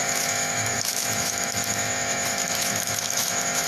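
A steady electrical machine hum with a high, constant whine, over faint crinkling as a plastic packet of dried papad is torn open by hand.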